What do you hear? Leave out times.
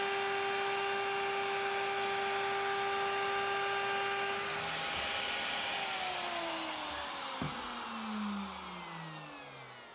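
Bosch 1617EVS router in its plunge base running at full speed, a steady high whine over the noise of the bit routing an edge profile in wood.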